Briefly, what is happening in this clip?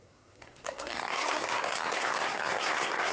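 Audience applause: a short quiet.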